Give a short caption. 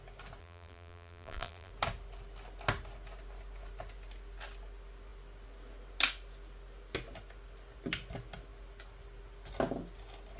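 Light clicks and taps of hands handling a laptop's plastic bottom case, scattered irregularly.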